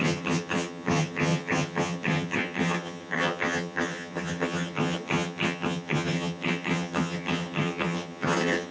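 Pencil writing on paper: a quick run of short scratching strokes, several a second, with a slightly longer stroke near the end.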